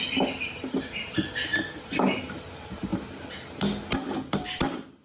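Knocks and scrapes from the rusty metal blower housing being handled, then four sharp metallic clicks within about a second as a driver bit is worked into a rusted screw on the motor casing. Birds chirp faintly in the background.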